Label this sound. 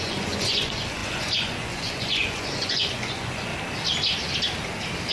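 bird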